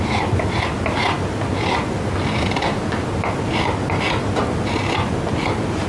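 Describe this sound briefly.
Knife shaving raw birch by hand: a run of short, crisp slicing cuts, irregular and grouped in clusters with brief pauses between them.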